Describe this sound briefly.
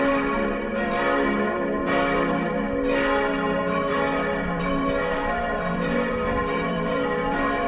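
Several church bells ringing together in a steady peal, their strokes overlapping.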